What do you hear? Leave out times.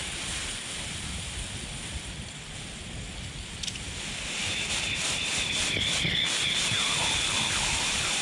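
Steam hissing out of the vent hole in a mason jar's lid, pushed up from water boiling in the copper coil in the fire.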